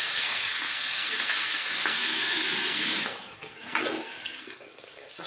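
Bathroom sink faucet running steadily onto a towel, shut off abruptly about three seconds in. Then softer splashes and drips as the soaked towel is squeezed out over the basin.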